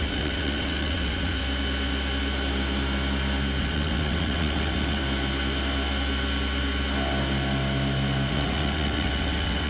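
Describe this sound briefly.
Fadal CNC vertical mill running steadily.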